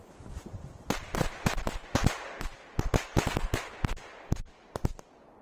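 A bundle of small firecrackers tied to a pine branch going off in a rapid, irregular string of sharp bangs lasting about four seconds, after about a second of faint crackling.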